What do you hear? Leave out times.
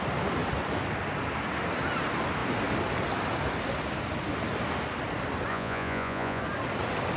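Small sea waves washing and lapping steadily in shallow water, with some wind on the microphone.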